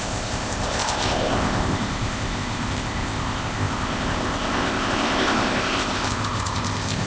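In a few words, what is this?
sprinkler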